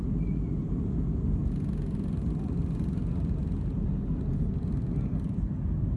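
Jet airliner's engines at takeoff power with a steady, heavy rumble, heard from inside the cabin during the takeoff roll and climb-out.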